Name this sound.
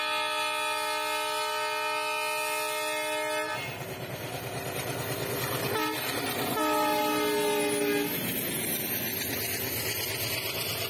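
diesel train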